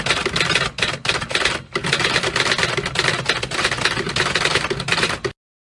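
Typewriter keys clacking in a fast, dense run with a few brief pauses, stopping abruptly near the end.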